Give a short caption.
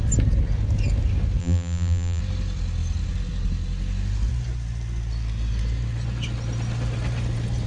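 Diesel engine of earthmoving machinery running steadily, its pitch shifting slightly a few times as the load changes, with scattered short metallic squeaks and clinks.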